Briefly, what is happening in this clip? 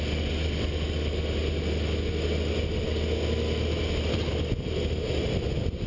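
ATV engine running at speed on a rough, cracked road, with steady road rumble and scattered knocks from the bumps.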